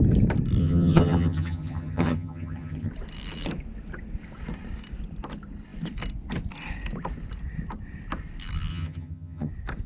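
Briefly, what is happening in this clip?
Spinning fishing reel working under the load of a hooked snapper.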